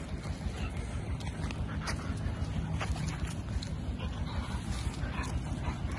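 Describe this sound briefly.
Excited dogs jumping up and crowding close, with a few short dog noises and scattered scratches and knocks of paws and bodies. Under it all is a steady low rumble on the microphone.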